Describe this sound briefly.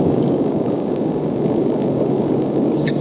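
Underwater ambience: a steady rushing, gurgling water noise.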